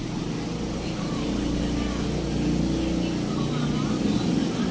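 Low rumble of a running engine, building up about a second in and easing off after about three and a half seconds, with faint voices behind it.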